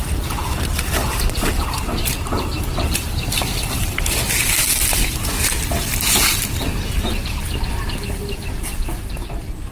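Outdoor ambience: a steady low rumble with scattered rustles and clicks, including two brief louder rustling bursts about four and a half and six and a half seconds in, and faint animal calls.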